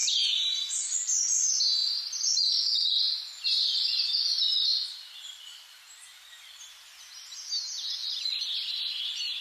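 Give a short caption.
Birds chirping and trilling in quick, high-pitched runs that come in bouts.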